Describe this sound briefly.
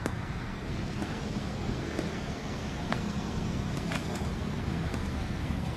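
Open-air field ambience: a steady low rumble of wind and distant traffic with faint, indistinct voices of players, and a few light clicks.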